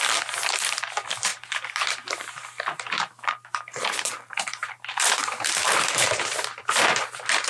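Thick-gauge plastic bag crinkling and rustling in irregular bursts as it is pulled and worked off a loudspeaker.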